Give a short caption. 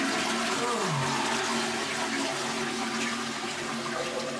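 A toilet flushing: a sudden rush of water that starts at once.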